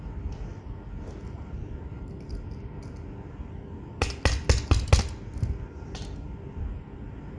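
Small hammer tapping the metal encoder bracket of a wireless mouse's scroll wheel, crimping it to tighten a wheel that has worked loose. A quick run of about six light metallic taps a little over four seconds in, then two softer ones.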